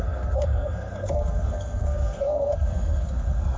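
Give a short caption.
Electric motors and gearboxes of a Huina RC excavator whining in short bursts as the boom and bucket move, with a few sharp clicks, over a steady low rumble.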